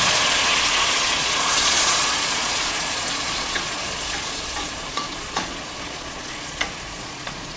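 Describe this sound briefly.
Chopped tomatoes frying in hot olive oil and onion in a steel pot: a loud sizzle that slowly dies down to a softer frying hiss. Now and then a utensil clicks against the pot as the mixture is stirred.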